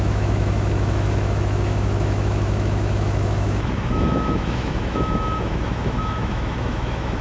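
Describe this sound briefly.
Engines of small hive-loading machines running at a steady drone.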